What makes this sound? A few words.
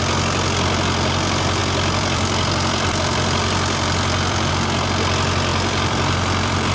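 tractor engine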